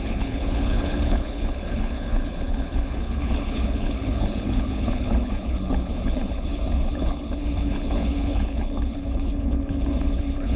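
Vespa scooter engine running at steady road speed, its tone drifting slightly, under heavy wind rumble on the microphone.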